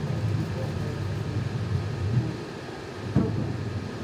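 Low, steady rumble of room noise with faint murmured voices, and a single sharp thump about three and a half seconds in.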